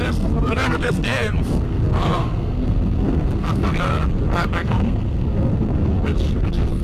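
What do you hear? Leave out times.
Loud, near-constant wind buffeting on a helmet-mounted microphone at road speed. Beneath it runs the Yamaha WR450F dirt bike's single-cylinder four-stroke engine.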